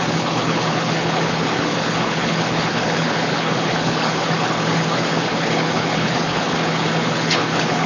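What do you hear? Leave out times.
Whirlpool-built Hampton Bay 25-pint dehumidifier running steadily: its reciprocating compressor hums under the rush of the fan drawing air through the coil. The compressor is still building head pressure after start-up, its power draw slowly climbing.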